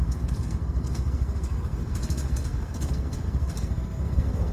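Honda Grom's small single-cylinder engine running at low speed as it rides past, a steady low rumble.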